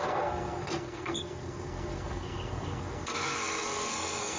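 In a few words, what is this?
cut-off saw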